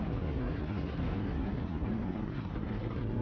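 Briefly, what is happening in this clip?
Light high-wing propeller plane's engine and propeller running steadily in flight, with heavy wind rush over the wing-mounted microphone.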